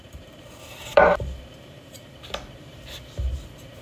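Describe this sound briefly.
Chinese cleaver slicing and shredding a peeled raw potato on a wooden cutting board, each stroke a sharp knock on the board.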